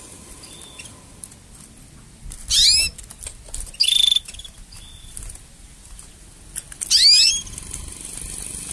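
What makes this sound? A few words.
canary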